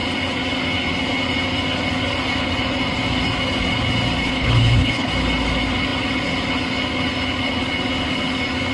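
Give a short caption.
Metal lathe running with its chuck spinning, a steady mechanical hum with a constant high whine.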